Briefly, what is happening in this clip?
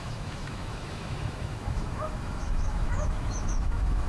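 Fishing tackle being handled.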